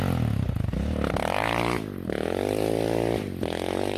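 Yamaha Raptor 700 sport ATV's single-cylinder engine accelerating hard away, the pitch climbing in several pulls with short breaks between them as it shifts up through the gears.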